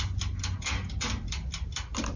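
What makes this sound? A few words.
oven timer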